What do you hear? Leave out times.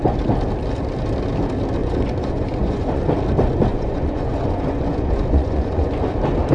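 Double-stack container freight train rolling past: a steady rumble of wagons and wheels.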